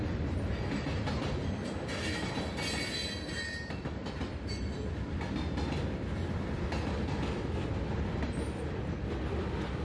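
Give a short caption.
Freight cars of a Canadian National mixed freight train rolling past, tank cars and covered hoppers, their wheels clicking steadily over the rail joints.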